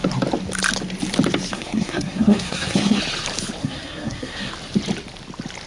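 Water lapping and slapping against the hull of a small aluminium bass boat, with irregular light knocks as the boat rocks.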